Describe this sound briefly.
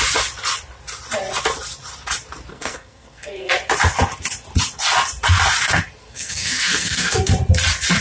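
A sheet of paper rustling and crackling in irregular bursts as it is handled, folded and creased by hand, with a few soft thumps of hands pressing it against the countertop.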